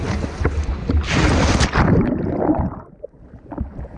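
A person jumps from a boat into the sea: wind buffets the camera microphone, then there is a loud splash about one and a half seconds in. After it comes dull, muffled gurgling as the camera goes under the water.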